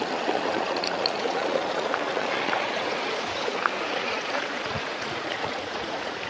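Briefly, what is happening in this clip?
Running water, like a small stream: a steady rush with faint little ticks through it.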